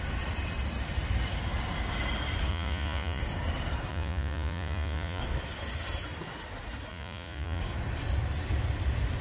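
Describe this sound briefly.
Union Pacific double-stack intermodal freight train's container well cars rolling past: a steady low rumble of steel wheels on rail, with a faint high wheel squeal now and then.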